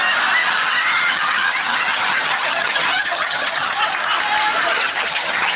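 Audience laughing together, loud and sustained, with scattered clapping joining in.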